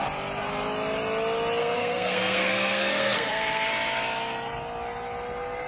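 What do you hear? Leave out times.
BMW M3 4.0-litre V8 at full throttle in a highway roll race.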